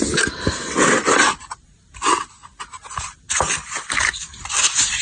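Wooden card box with a sliding lid being handled and its lid slid open: light scraping of wood on wood with a few small knocks and clicks.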